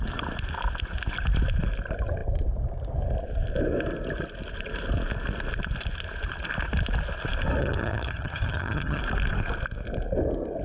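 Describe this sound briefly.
Muffled rushing and gurgling of water picked up by a camera held underwater while snorkeling, a steady noise with slow swells in loudness.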